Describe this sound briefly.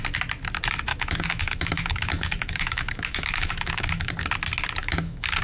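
Feker IK75 75% mechanical keyboard being typed on quickly with both hands: a dense run of key clacks in bursts, broken by short pauses.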